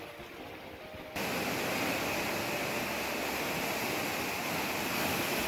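Sea surf breaking and washing over rocks at the shoreline, a steady rushing noise that turns suddenly louder about a second in.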